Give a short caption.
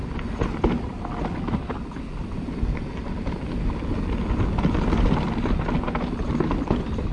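Mountain bike riding down a rough trail: tyres running over dirt, roots and rocks, with the bike rattling and knocking over the bumps and a steady low rumble.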